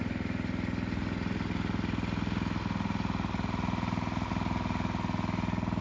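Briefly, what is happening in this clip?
Engine running steadily at constant speed.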